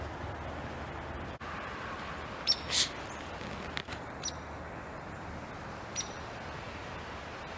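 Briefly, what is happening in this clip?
A few short, high-pitched bird chirps.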